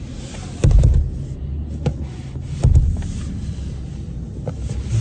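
Rear-seat fold-down centre armrest of a Honda Vezel dropping open with a dull thud, a double knock about a second in, then another knock of the armrest about two seconds later.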